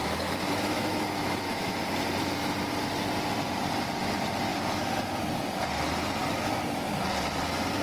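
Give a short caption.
Volvo FH12 420's 12-litre straight-six diesel engine idling steadily, heard close up in the open engine bay.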